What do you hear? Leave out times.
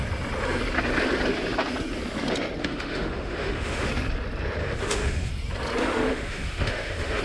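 Wind buffeting an action camera's microphone over a steady rumble of tyres rolling on a dirt trail as a mountain bike descends at speed, the rush easing briefly a few times.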